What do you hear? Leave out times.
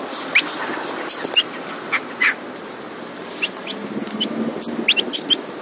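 Young chickens peeping with short, sharp high calls scattered through, while they peck at grass.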